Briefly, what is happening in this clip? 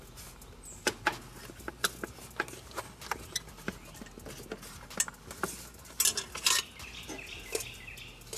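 Screwdriver turning the worm screw of a worm-drive hose clamp on a Kubota L3240 tractor's upper radiator hose at the thermostat housing.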